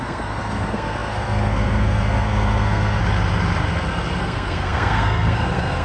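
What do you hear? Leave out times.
A vehicle driving on the road.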